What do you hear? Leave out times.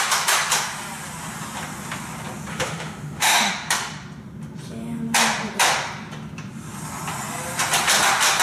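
Nerf Hail-Fire motorized blaster firing foam darts in rapid bursts, a dense clatter of clicks with short pauses between bursts. Darts land on the hard floor and the magazine mechanism clicks.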